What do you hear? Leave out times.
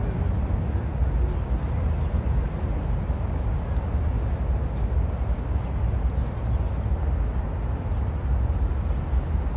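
Steady outdoor background noise with a low rumble and no distinct event standing out.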